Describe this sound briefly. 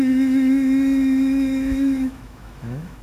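A voice humming long held notes.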